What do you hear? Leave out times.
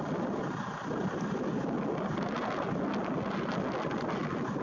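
Diesel engines and machinery of Plasser & Theurer track maintenance machines running at close range: a loud, steady noise with no break, a few faint clicks over it.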